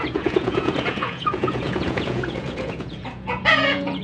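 A flock of native and bantam chickens with chicks clucking together as they feed on scattered grain, many short overlapping calls, with one louder, brief squawk near the end.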